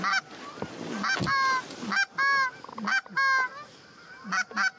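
Canada goose honks: a rapid series of about ten short, high honks in quick groups, a few held slightly longer, as geese work toward the decoy spread.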